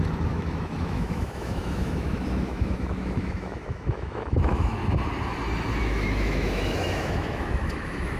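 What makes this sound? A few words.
train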